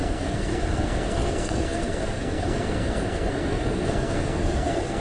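Steady low rumble of a Honda Hornet motorcycle being ridden at about 35 km/h, heard through a lavalier microphone inside a helmet with the visor closed.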